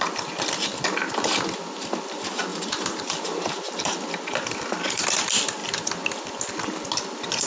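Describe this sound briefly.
A cat crunching and chewing crisp corn chips: irregular small crunches.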